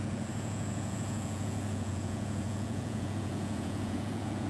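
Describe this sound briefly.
LNER High Speed Train, its Mark 3 coaches rolling slowly past, with a steady low diesel engine drone under the running noise.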